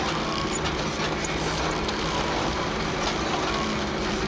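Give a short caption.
1988 Toyota 4Runner driving slowly over a rough dirt trail, heard from inside the cab: a steady engine drone with the body rattling and knocking over the bumps.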